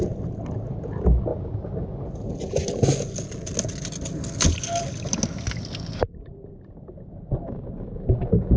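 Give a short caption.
Water sloshing and lapping around a small wooden outrigger boat, with scattered knocks from handling in the hull.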